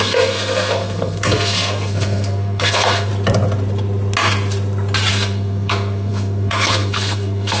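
Spatula scraping roasted vegetable chunks across a baking tray and pushing them into a saucepan: irregular scrapes and knocks as the pieces tumble in, over a steady low hum.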